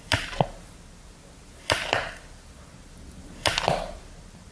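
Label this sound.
blade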